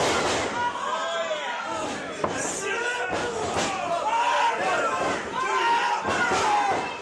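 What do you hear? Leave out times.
Ringside crowd at a wrestling match shouting and yelling, many voices overlapping.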